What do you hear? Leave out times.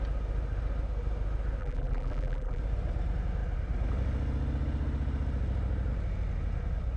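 2017 Harley-Davidson Road Glide Special's Milwaukee-Eight 107 V-twin running at low speed in stop-and-go traffic, a steady loud rumble.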